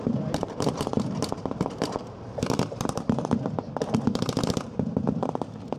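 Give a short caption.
Massed small-arms fire, rifles and machine guns firing blank rounds in rapid, overlapping volleys.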